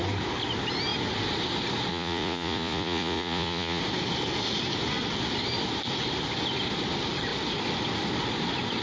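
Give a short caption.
Steady outdoor ambience at a waterhole: a low rush of wind with a steady high hiss, and scattered faint short high chirps.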